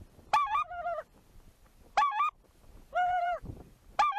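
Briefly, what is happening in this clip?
Goose call blown to lure wild geese, giving four short honks, each breaking in pitch.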